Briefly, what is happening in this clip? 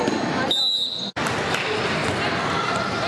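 Basketball being dribbled on a hardwood gym floor during play, with players and spectators calling out and talking over it.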